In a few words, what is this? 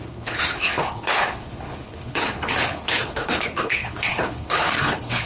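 cutlery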